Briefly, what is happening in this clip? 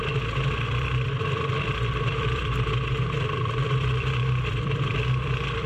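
Quarter midget race car's small engine running steadily, picked up close by the onboard camera.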